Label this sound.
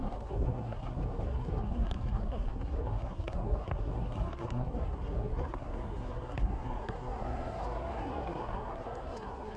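wind noise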